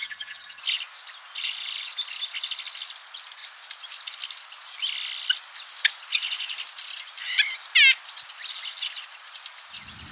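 Small wild songbirds chirping and twittering, many short calls and trills overlapping. About eight seconds in, one louder call sweeps downward in pitch.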